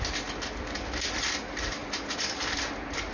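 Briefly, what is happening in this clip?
A 3D-printed 2x2x14 cuboid twisty puzzle being turned by hand: its plastic layers clicking and clacking in quick, irregular runs.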